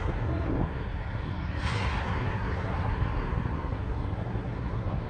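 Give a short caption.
Truck stop ambience: a steady low rumble of diesel semi trucks running.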